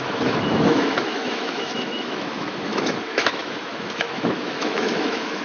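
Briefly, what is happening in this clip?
Skateboard wheels rolling along a paved pavement: a steady rumble broken by sharp clicks now and then.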